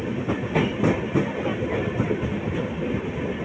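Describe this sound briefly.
Indian Railways express coaches running close alongside on the next track: a steady rumble of wheels with irregular clickety-clack over the rail joints.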